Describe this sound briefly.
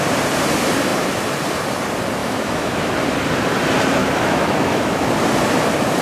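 Large typhoon surf breaking and washing up the beach as a steady, loud rush of noise that swells and eases with the sets.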